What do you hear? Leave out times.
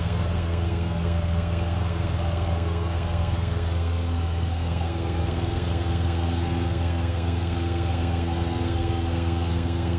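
Single-engine Cessna's piston engine and propeller running steadily in flight, heard from inside the cockpit as a loud, even drone with rushing air over it.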